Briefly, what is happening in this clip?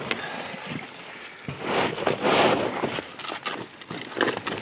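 Handling noise as a large wels catfish is gripped by the jaw and hauled into a boat: irregular rushes of rustling and splashing, with sharp knocks, in several surges.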